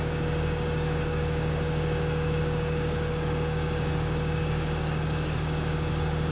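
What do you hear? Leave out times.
Steady engine hum of the mobile module-assembly robot's carrier running at idle.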